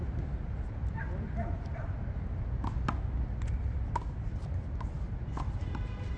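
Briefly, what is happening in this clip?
Several sharp smacks of a handball being hit by hand and striking the concrete wall during a rally, over a steady low rumble of background noise.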